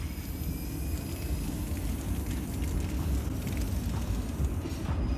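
Modern low-floor tram rolling past in a tunnel: a steady low rumble of wheels on rails, with a faint high whine over it.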